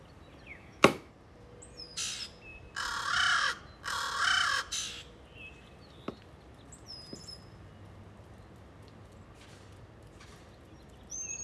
Soundscapes > Nature
Recorded on iPhone16